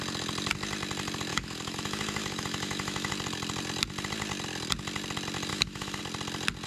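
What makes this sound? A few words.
chainsaw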